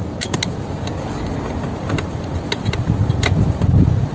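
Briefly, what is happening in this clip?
Scattered small metallic clicks and clinks of a Torx 30 driver working screws into a car seat's steel frame.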